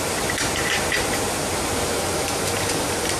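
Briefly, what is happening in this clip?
Small, irregular metal clicks from bypass pruner halves being fitted back together by hand, freshly oiled with 3-in-1 oil.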